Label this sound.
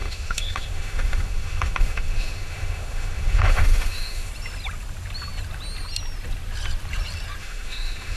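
seabirds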